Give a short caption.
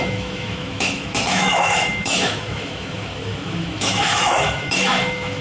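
A long flat metal spatula scraping and knocking against the side of a metal kadai as onions are stirred.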